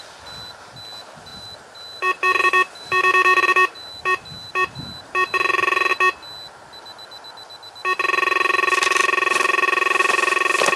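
Carp fishing bite alarm sounding: irregular stuttering bleeps from about two seconds in, then an unbroken steady tone from about eight seconds in, the sign of a fish taking line on a run.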